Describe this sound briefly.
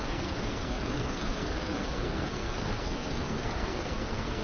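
Insects stridulating in the grass: a steady high-pitched chirring with faint regular pulses.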